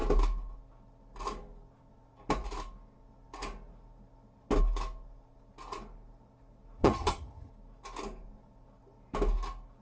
Sound effects > Objects / House appliances
OBJCont-Blue Snowball Microphone, CU Lunchbox, Metal, Pick Up, Set Down Nicholas Judy TDC
A metal lunchbox picking up and setting down.
Blue-Snowball, lunchbox